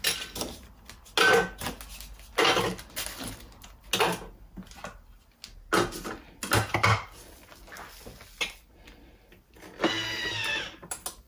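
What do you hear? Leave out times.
Electric food chopper grinding stone-hard dried bread into breadcrumbs, started and stopped in short bursts with pauses between them, the hard pieces clattering sharply in the bowl.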